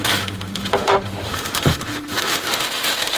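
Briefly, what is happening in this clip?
Plastic bag of frozen dinner rolls crinkling and rustling as it is handled and gripped.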